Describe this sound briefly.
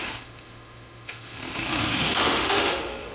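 Small electric drive motors of a Thunder Tumbler RC toy, switched by an Arduino motor shield, whirring in bursts with short pauses as it runs a programmed forward, reverse and turn sequence, its plastic wheels rolling on a wooden floor.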